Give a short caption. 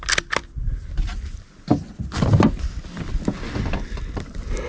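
Savage B22 Magnum bolt-action rifle being handled: a run of small metallic clicks and rattles as the unfired .22 WMR round goes back into the magazine and the bolt is worked.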